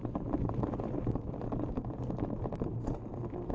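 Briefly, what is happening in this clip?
Mountain bike riding downhill over a rough dirt trail: a continuous rumble of tyres on the ground, with a constant clatter of small rattles and knocks from the bike jolting over the surface.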